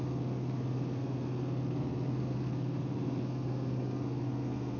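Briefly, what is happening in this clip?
Small plane's piston engine and propeller droning steadily, heard from inside the cabin.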